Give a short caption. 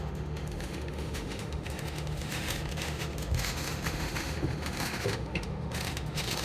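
Thin plastic produce bag crinkling and rustling as it is handled.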